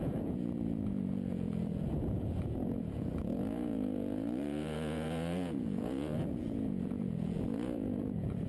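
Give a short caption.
Motocross dirt bike engine revving up and down again and again as the bike is ridden hard, heard close up from the rider's helmet.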